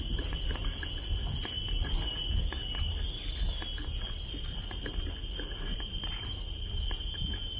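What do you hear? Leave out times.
Insects droning steadily at a high pitch, with several shrill tones that do not break, over the tick of footsteps and low wind rumble on the microphone.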